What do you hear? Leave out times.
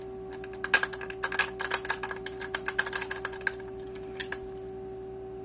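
Many small, sharp clicks and taps from a Lyubitel twin-lens reflex camera being handled and worked by hand.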